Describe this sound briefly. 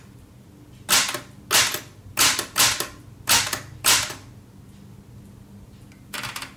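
Typing slowly on a 1968 Sears typewriter, one finger pecking one key at a time.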